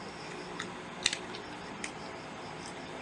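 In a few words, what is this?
tool handling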